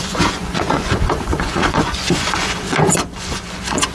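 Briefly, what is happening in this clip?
Irregular plastic clicks, knocks and rustling as gloved hands twist a fuel pump module's plastic lock ring loose by hand and shift the plastic fuel lines aside, over a faint steady hum.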